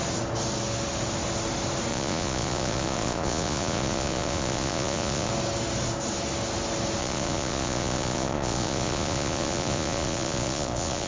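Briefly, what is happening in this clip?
Gravity-feed paint spray gun hissing as it sprays the car's panel, over a steady hum.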